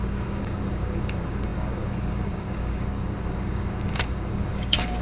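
A steady low hum, with a few light clicks of knife and hands on a cutting board. A sharper crinkle about four seconds in comes as raw fish pieces are dropped into a plastic bag of breading.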